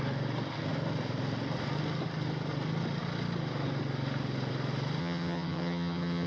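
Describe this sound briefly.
Royal Enfield 350's single-cylinder engine labouring steadily in first gear as the motorcycle crawls over a flooded, rocky road.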